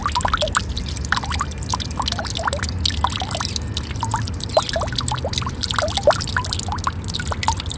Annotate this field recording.
Slow trickle of the fountain on a cold morning, watching two men doing Tai Chi exercises in the sun. Zoom H4n